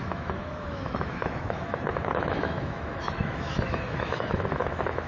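Aerial fireworks going off: an irregular run of sharp pops and crackles, thickest about one and a half seconds in.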